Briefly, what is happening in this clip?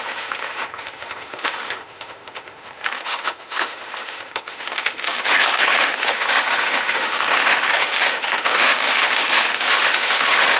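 Newspaper packing being unwrapped and crumpled by hand.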